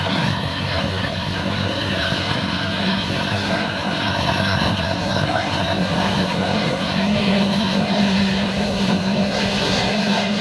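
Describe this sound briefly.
John Deere 8345R tractor's six-cylinder diesel engine running steadily under load while pulling a disc cultivator through stubble, with the rough rush of the discs working the soil. It grows slowly louder as the tractor comes closer.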